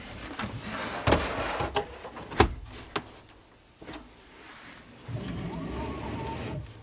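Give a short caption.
Knocks and scraping of a board being handled inside an xTool D1 Pro laser engraver's enclosure.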